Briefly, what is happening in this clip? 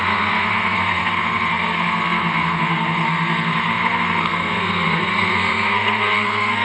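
Quadcopter's electric motors and propellers whining steadily as heard from its onboard camera, the pitch wavering up and down as the throttle changes.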